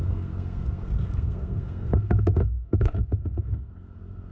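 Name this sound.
kayak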